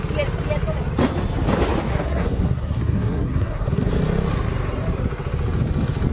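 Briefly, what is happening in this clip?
Motorcycle running through traffic, heard from a camera on the bike as a steady low rumble.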